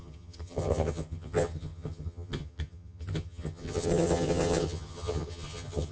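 Rustling, scraping and light knocks of a cardboard box and plastic wrap being handled and lifted away, louder from about four seconds in.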